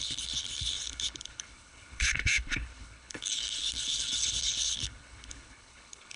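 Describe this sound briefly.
A hooked trout splashing at the surface while being played on a fly rod.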